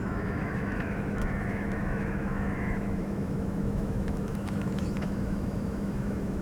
berlin, plänterwald: spree - the city, the country & me: spree river bank
cracking ice of the frozen spree river, crows, distant sounds from the power station klingenberg, a tree rustling in the wind
the city, the country & me: january 26, 2014